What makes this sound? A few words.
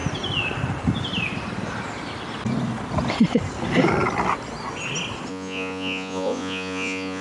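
dog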